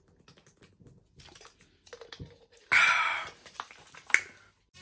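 Drinking water from a plastic bottle: small clicking sounds of swallowing and the bottle, then a loud breathy exhale about three seconds in and a sharp click a second later.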